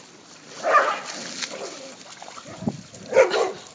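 A dog barks twice, once about a second in and again near the end.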